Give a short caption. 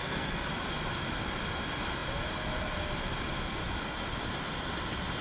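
Roar of a large waterfall crashing onto the rocks and pool at its base, a dense, steady rush of water.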